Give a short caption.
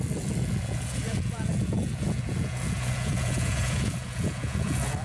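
Mahindra 475 DI tractor's diesel engine running steadily as the tractor pulls a loaded trailer, with the sound changing abruptly at edits.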